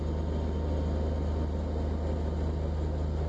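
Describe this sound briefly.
Steady engine drone of a 1959 26-foot steel trawler underway, heard from inside the wheelhouse: a deep, even hum that holds constant throughout.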